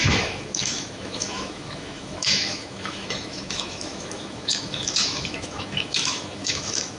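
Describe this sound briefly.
A person chewing and eating rice and sautéed bottle gourd with chicken by hand, close to the microphone: irregular short clicks and mouth noises, a few of them louder, with no steady rhythm.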